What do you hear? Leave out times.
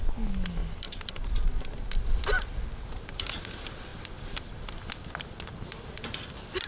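Firewood crackling and popping in an open wood fire under a wire grill grate, with sharp, irregular pops over a low rumble of flame.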